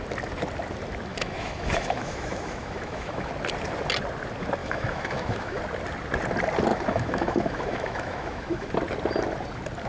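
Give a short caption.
Water lapping and sloshing against a small fishing boat's hull as the boat moves along the bank.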